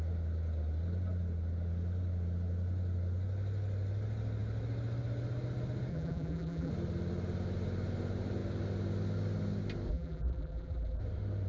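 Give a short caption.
1970 Chevy C50 dump truck's engine heard from the cab while driving.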